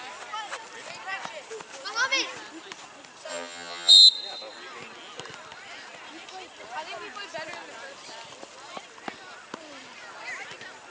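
A referee's whistle gives one short, shrill blast about four seconds in, starting play at a kickoff. Players' and spectators' voices carry across the field around it.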